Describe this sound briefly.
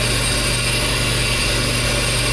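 Water running steadily from a tap into a watering can as it fills, a constant rushing noise over a steady low hum.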